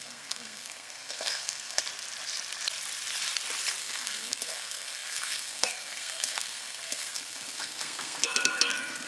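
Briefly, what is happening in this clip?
Sliced onions sizzling in hot oil in an aluminium kadai, stirred and scraped with a metal spatula that clicks now and then against the pan.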